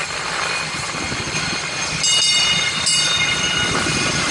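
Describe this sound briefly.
DART light rail train, a Kinki Sharyo light rail vehicle, rolling in along the platform as it slows to stop.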